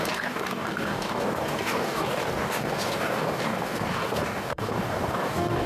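Water pouring into a steel basin of vegetables and splashing as cabbage and greens are rubbed and rinsed by hand, with small knocks and splashes.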